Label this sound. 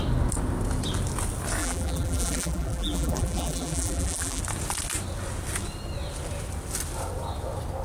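outdoor ambience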